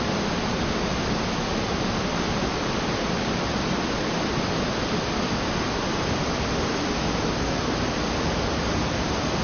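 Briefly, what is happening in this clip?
Running water in a cave, a loud, steady, unbroken rush.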